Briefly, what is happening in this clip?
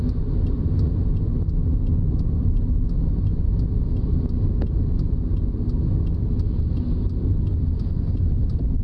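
Car engine and road noise heard from inside the cabin while driving: a steady low rumble.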